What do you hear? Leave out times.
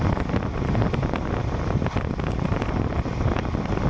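Steady, loud wind rushing over the microphone of a camera riding along on a road bicycle at time-trial speed.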